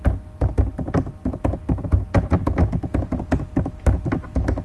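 Typing on a computer keyboard: irregular key clicks, a few each second.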